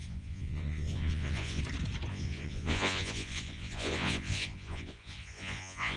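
Water slapping and trickling against the hull of a small boat, with wind rumbling on the microphone and a few brief louder splashes or knocks.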